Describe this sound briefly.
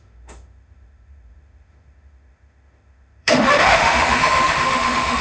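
A few faint clicks.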